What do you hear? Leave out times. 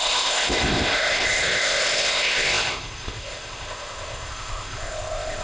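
Chopped cabbage, carrots and chicken sizzling in a hot metal wok as they are stir-fried, with a few clicks of the spatula against the pan. The sizzle is loud.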